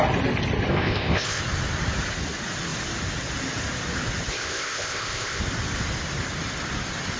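Hailstones falling and striking, with scattered sharp clicks of single stones hitting hard surfaces. About a second in, this gives way to the steady, even hiss of a heavy downpour and wind in the trees.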